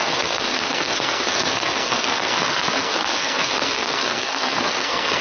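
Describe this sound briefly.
Heavy rain pouring onto a wet concrete lane and brick walls, a steady dense hiss.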